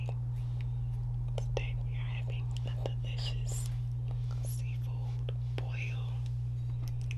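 A woman whispering close to the microphone, with small mouth clicks, over a steady low hum.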